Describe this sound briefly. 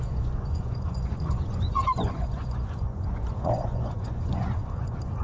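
Dogs playing, with a few short barks and yips.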